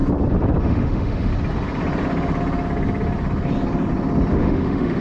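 Tractor engine running steadily, an even low rumble, with a faint steady whine joining about two seconds in.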